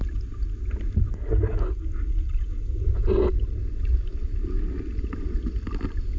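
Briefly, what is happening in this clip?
Muffled underwater water noise picked up by the GoPro Hero 9's microphone as the swimmer moves the camera through the water.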